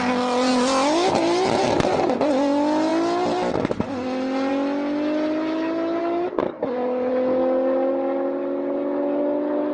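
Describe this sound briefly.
Heavily modified Audi S4 B5 with a turbocharged RS4 twin-turbo V6, alongside a supercar, accelerating flat out from a rolling start.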